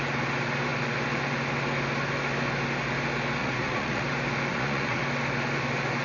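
Electric fan running: a steady motor hum with a few low tones under an even whoosh of moving air.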